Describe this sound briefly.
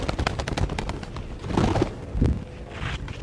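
Pigeon wings flapping: fast runs of clattering wingbeats in several bursts.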